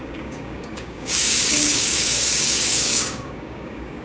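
A steady hiss lasting about two seconds, starting and stopping abruptly.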